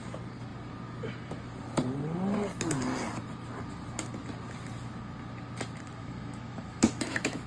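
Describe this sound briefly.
Scattered sharp clicks and light taps as a knife works at the plastic shrink wrap on a fireworks assortment box.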